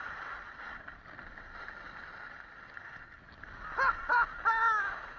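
Skis sliding and scraping over packed snow during a downhill run, with wind rushing over the helmet camera, easing off towards the end. About four seconds in, a person calls out three short times.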